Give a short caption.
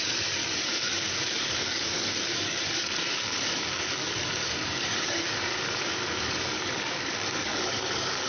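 Marinated mutton and sliced onions sizzling as they are put by hand into hot mustard oil and fried whole spices in a clay handi.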